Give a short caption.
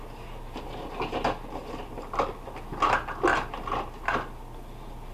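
Dishes and containers being put away: a run of short knocks and clinks of dishware set down on shelves and against each other, in two bunches with a short lull between.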